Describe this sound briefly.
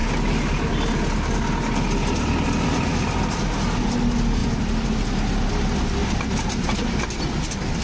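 Tractor diesel engine running steadily.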